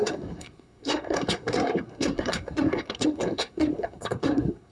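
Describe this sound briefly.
Brother domestic sewing machine stitching through heavy upholstery canvas.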